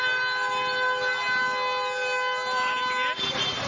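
A vehicle horn held in one long, steady blast of about three seconds, cut off abruptly, over the voices of a street crowd.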